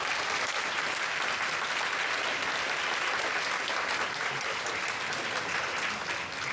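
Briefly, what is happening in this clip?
Audience applauding.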